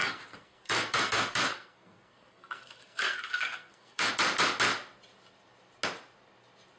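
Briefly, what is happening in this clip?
Old chisel and screwdriver gouging rotten plywood core out of a gel-coated fiberglass coaming corner piece: scattered scrapes and knocks.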